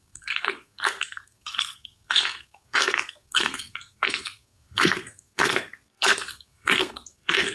Sound effects > Objects / House appliances
LS - choking
Squishing a spoon into overcooked mac 'n' cheese in a bowl on the kitchen counter. Recorded on Honor 200 Smart.